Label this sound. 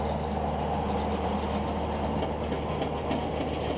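tractor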